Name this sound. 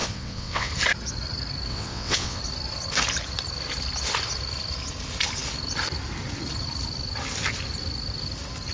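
insect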